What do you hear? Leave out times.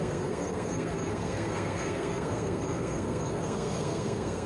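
Machinery of a potato washing and conveying line running: a steady, dense mechanical noise from motors, the washer and the conveyor belt.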